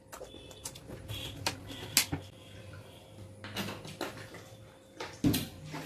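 Plastic water bottles being handled while drinking, with scattered clicks and knocks and two louder knocks in the last second.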